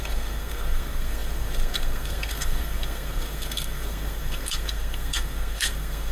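Light plastic clicks and taps from handling the opened SureSignal femtocell's casing and circuit board. A few sharper clicks come near the end, the loudest about five seconds in, over a steady low hum.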